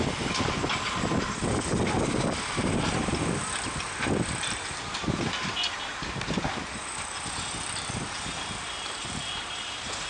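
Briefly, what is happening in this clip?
Rumble of heavy construction machinery, rising and falling irregularly, with scattered short knocks.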